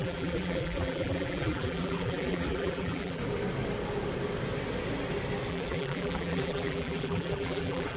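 Electric açaí pulping machine running steadily: a continuous mechanical hum with one constant tone, beating açaí fruit into pulp.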